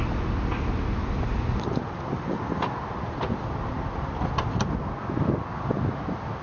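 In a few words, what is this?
car door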